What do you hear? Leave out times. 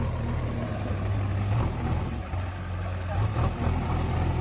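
JCB 3DX backhoe loader's diesel engine running, its note rising and falling again and again as the throttle and load change.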